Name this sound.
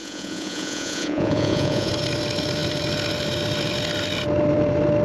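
wood lathe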